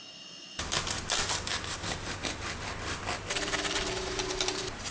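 Knife sawing through a freshly baked bread-machine loaf, the crust crackling in quick, irregular crunches from about a second in, loudest near the start.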